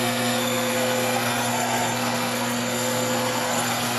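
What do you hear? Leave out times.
Revair reverse-air hair dryer running: a steady, very loud rush of suction air with a constant motor hum and a high whine, its wand drawing the hair in to dry it.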